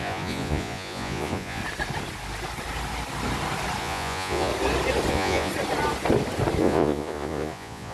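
Wind buffeting the microphone on the open top deck of a moving double-decker tour bus, over the low rumble of the bus's engine and road noise.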